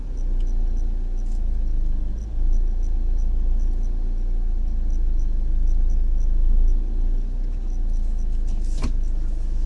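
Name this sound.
car engine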